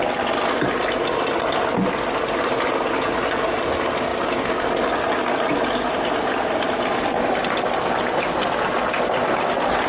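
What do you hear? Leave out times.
Spoonfuls of smoked-trout cake batter deep-frying in a saucepan of hot oil: steady bubbling and crackling. A few sharp clinks of a metal spoon against the metal mixing bowl.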